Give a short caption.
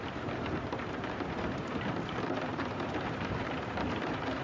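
Steady rain falling on a window: an even hiss of drops, with a few sharper drop hits standing out now and then.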